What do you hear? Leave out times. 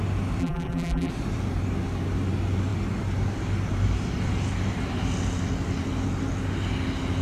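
Dump truck's diesel engine running steadily to drive the hydraulic hoist as the bed tips and the soil load slides out.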